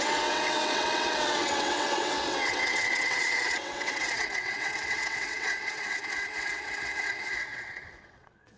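Electric mixer grinder (mixie) running at full speed with a steady motor whine, grinding onion, green chilli, ginger and garlic into a paste. Its pitch drops slightly about four seconds in, and it switches off about eight seconds in.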